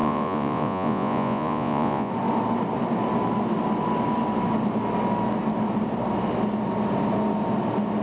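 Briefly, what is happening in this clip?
Electric train running at speed, heard from inside the passenger car: a steady rumble of wheels and running gear.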